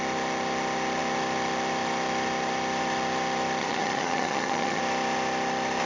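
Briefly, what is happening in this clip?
Homemade iron-core axial flux pulse motor running at a steady speed: a constant mechanical whine made of several steady tones over a whirring hiss, with no change in speed or pitch.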